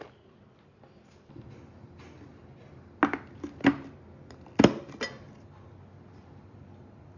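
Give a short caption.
Glass meal-prep containers with snap-lock plastic lids being handled on a stone countertop: several bursts of sharp clicks and clacks.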